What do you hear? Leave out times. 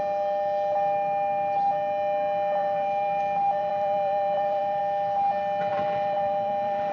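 Level-crossing warning signal sounding a steady two-tone ringing.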